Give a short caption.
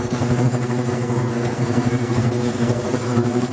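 Ultrasonic cleaning tank running with water flowing through it: a steady low hum over the rush of churning water.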